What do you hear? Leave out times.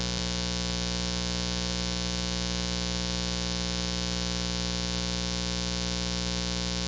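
Steady electrical mains hum, a loud buzz with many overtones at an unchanging level, in the audio feed.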